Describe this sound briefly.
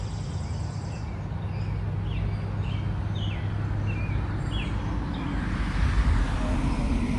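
Outdoor ambience: a steady low rumble with small birds chirping on and off.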